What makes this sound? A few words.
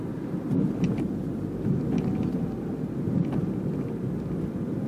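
car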